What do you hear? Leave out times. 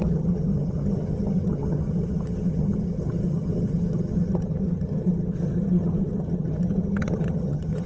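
Steady loud rumble of wind and rolling noise from a cyclocross bike ridden fast over rough off-road ground, with a constant low hum underneath.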